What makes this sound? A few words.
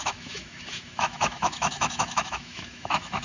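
scratch-off ticket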